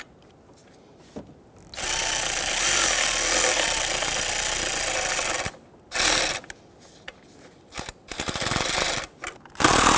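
Milwaukee M12 Fuel cordless ratchet running down two 10 mm bracket bolts into the intake. It runs steadily for about four seconds starting one and a half seconds in, gives a short burst, then a few clicks, and runs again for the last two seconds as the bolts snug down.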